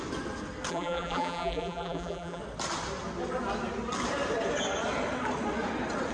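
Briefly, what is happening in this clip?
Badminton rackets striking a shuttlecock in a doubles rally.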